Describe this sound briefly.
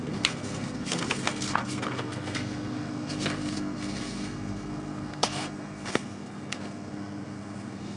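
A freshly printed sheet of paper rustling and crinkling as it is taken from the printer and handled.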